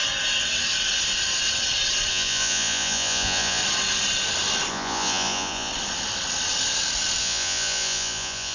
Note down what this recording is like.
Auf der anderen Seite der Straße schneidet ein Arbeiter einen Pflasterstein. On the other side of the road, a worker cutting a paving stone.